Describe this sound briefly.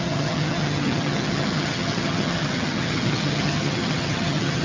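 HO scale model train running along the layout track: a steady low rolling noise of the locomotive's motor and wheels on the rails.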